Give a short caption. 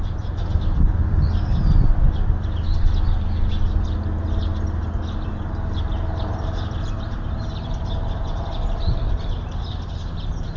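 Outdoor ambience: small birds chirping faintly over a steady low hum.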